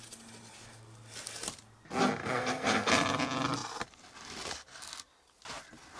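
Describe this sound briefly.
Packing tape peeled and torn off a cardboard box.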